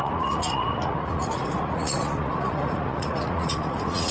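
Light metallic clinks and rattles of hand tools and small parts being handled, over a steady background rumble with faint wavering tones.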